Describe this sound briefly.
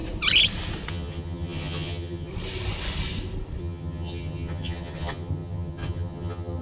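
Scratchy rustling and scraping handling noise over a low steady hum.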